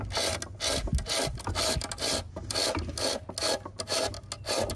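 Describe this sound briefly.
Scraping and rubbing handling noise.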